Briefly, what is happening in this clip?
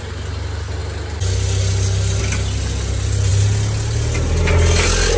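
Car engine running.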